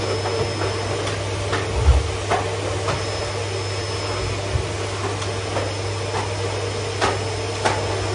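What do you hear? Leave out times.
Canister vacuum cleaner running with a steady hum, with irregular knocks and bumps throughout.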